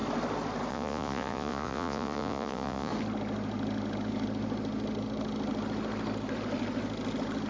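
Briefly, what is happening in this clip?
Evinrude 115 outboard motor running steadily at slow trolling speed, an even low hum that holds the same pitch and level throughout.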